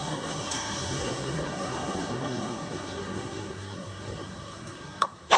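Steady rain falling, heard as an even hiss with a low rumble that slowly fades; a couple of sharp clicks near the end.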